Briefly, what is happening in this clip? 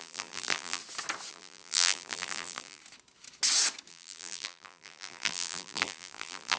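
The very sharp new recurve blade of a Kizer Tangram Rumble folding knife, in Acuto 440 steel, slicing through a sheet of paper. It starts as a run of short cuts.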